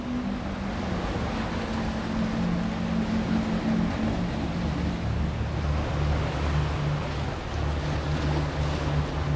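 Ocean surf washing in over and around shoreline rocks, a steady rush of water. Underneath it runs a low droning hum that steps down in pitch a few times.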